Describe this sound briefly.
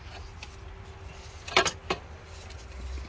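Scattered clicks and knocks, about seven, of a Ford 6.7 Powerstroke's metal upper intake manifold being wiggled and worked loose by hand, over a low steady rumble.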